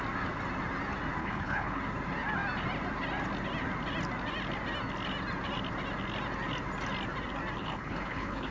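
A huge flock of snow geese honking in flight, a dense chorus of countless overlapping calls that fades out near the end.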